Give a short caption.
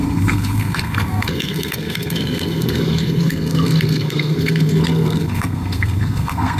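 Small screwdriver turning the screw of the battery cover on the underside of a plastic toy Philip train engine: a scatter of small sharp clicks and ticks of metal and plastic.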